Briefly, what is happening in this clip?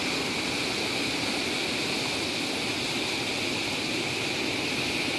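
Fast, churning floodwater rushing over rocks in a rapid, a loud steady roar of whitewater.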